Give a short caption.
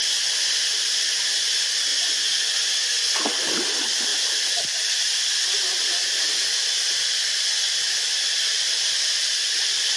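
Steady high-pitched hiss.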